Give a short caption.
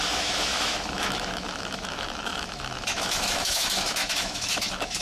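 Rally-prepared Jeep Grand Cherokee's engine heard from inside the cabin, revving hard and falling back again and again as it is driven flat out over a rough dirt track. Frequent sharp knocks and rattles from the body and suspension hitting bumps.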